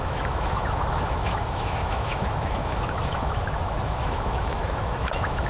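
Small river flowing steadily, with faint scattered clicks and one short, louder sound about four and a half seconds in.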